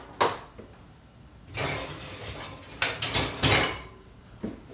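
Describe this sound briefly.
Kitchen cupboards and dishes being rummaged through: a series of knocks, clinks and a drawer or cabinet sliding.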